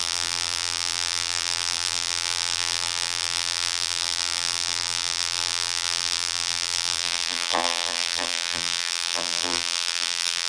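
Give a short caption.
Tofu, onions, mushrooms and bell peppers sizzling in oil in a nonstick frying pan.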